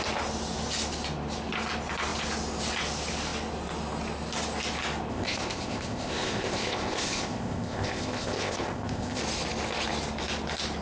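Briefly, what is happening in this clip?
Irregular rustles and small clicks of something being handled by hand, such as papers, over a steady low electrical hum.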